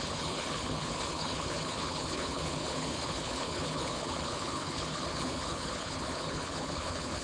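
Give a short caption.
Small stream rushing down a narrow stone-lined channel, the water churning white over a drop: a steady, unbroken rush, heaviest in the low end.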